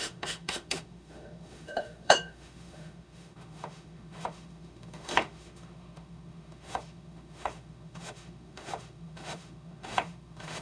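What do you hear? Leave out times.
Kitchen knife chopping an onion on a plastic cutting board.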